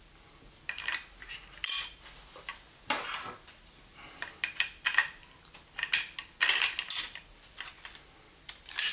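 Crossbow bolts being fitted into a plastic crossbow magazine by hand: irregular sharp clicks, taps and rattles of hard plastic and bolts, the loudest about two seconds in.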